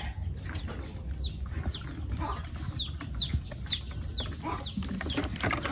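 Chick peeping: a series of short, high, falling cheeps, about two a second, that stop a little over halfway through.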